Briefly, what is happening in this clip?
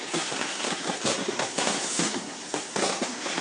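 Continuous barrage of fireworks: rockets and firecrackers bang and crackle in quick, overlapping succession.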